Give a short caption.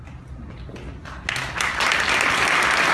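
Audience applauding: a hush with a few scattered claps.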